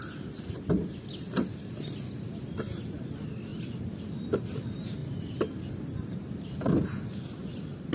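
About eight sharp knocks or taps spaced irregularly over several seconds, the loudest about six and a half seconds in, over a low outdoor background.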